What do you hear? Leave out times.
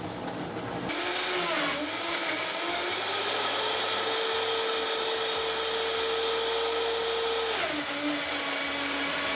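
Vitamix blender blending frozen peaches, frozen banana, oat milk and chia seeds into a thick smoothie.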